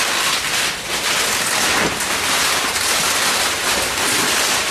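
Plastic stretch wrap crinkling and rustling as it is pulled off a shipping crate, getting louder in several short surges.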